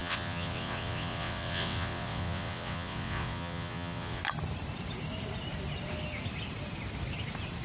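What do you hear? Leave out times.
Steady high-pitched insect chorus, an unbroken shrill buzz, with a few sharp clicks.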